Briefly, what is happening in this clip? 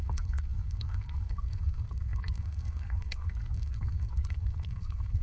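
River current recorded underwater in a shallow, rocky stream: a steady low rumble of flowing water with many small, scattered ticks and clicks over it.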